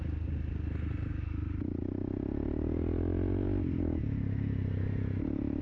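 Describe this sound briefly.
Off-road motorcycle engine under way on a rough dirt track, revving up and dropping back again and again as the rider works the throttle and gears, with rattling and knocks from the rough ground throughout.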